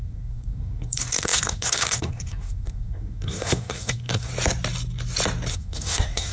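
Foil trading cards being slid off a handheld stack one at a time: a burst of rustling about a second in, then a run of short, sharp card flicks and snaps at irregular gaps.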